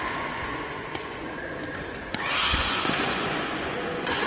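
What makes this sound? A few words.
badminton racket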